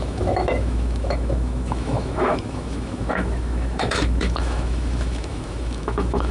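Scattered light clinks and taps of stainless steel and glass coffee-brewing gear being handled and set down on a wooden desk, about half a dozen separate small knocks.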